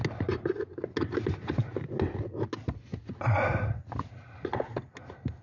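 A hand working a white plastic footrest clip on the footwell carpet: rubbing and scraping on the carpet with many small scattered clicks and knocks, and a heavy breath about three and a half seconds in.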